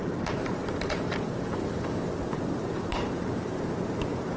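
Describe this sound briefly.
Small plastic zip ties being threaded through mesh and pulled snug by hand: faint scattered clicks and short rasps over a low steady hiss.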